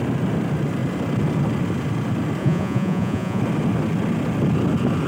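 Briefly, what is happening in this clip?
Wind buffeting the phone's microphone: a loud, unsteady rumble.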